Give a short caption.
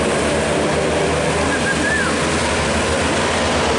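Tour buses and motorbikes passing close by: the steady run of a large bus diesel engine over continuous road and traffic noise.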